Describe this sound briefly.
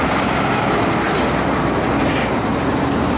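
Heavy trucks' diesel engines and tyres running as they drive past.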